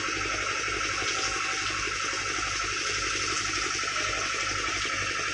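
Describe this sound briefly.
Hydraulic excavator's diesel engine running steadily close by, a continuous rushing rumble.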